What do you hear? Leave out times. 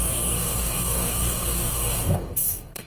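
Trane outdoor condensing unit running.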